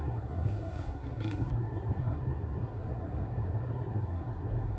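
Car engine running at low revs, heard from inside the cabin as the car reverses slowly: a steady low hum with no sudden sounds.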